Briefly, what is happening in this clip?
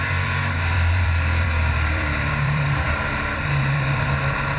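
Stock car engine heard from inside the cockpit, running steadily at low speed.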